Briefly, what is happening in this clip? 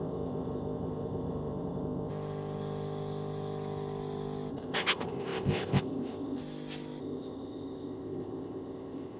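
Frigidaire side-by-side refrigerator running with a steady hum made of several tones, with a few scattered clicks and knocks.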